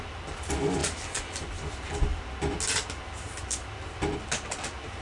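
Trading cards being handled and flipped through by hand: faint, irregular soft clicks and brushing strokes of card stock sliding over card.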